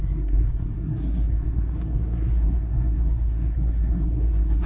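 Jeep Wrangler Rubicon 392's 6.4-litre HEMI V8 running steadily at low revs on an off-road trail, a low, even drone. A brief higher noise comes just before the end.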